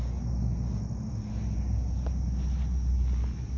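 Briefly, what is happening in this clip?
Steady high-pitched chirring of insects.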